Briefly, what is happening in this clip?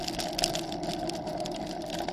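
Steady motor hum from the handlebar-steered vehicle the camera rides on.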